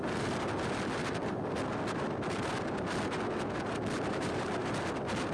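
Wind rushing over the microphone of a phone carried on a moving motorcycle, a steady loud rushing with no letup.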